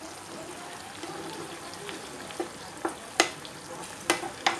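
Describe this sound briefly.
Chicken masala gravy sizzling in a nonstick frying pan while a spatula stirs it, with many sharp taps and scrapes of the spatula against the pan.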